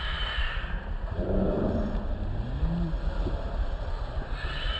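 Steady low rumble of wind buffeting the microphone. About one and a half seconds in, a single pitched call rises and falls for about a second and a half.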